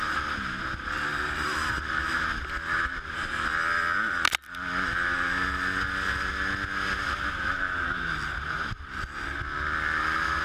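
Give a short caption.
Dirt bike engine heard from the rider's helmet, revving up and falling back again and again as the throttle is worked around the motocross track.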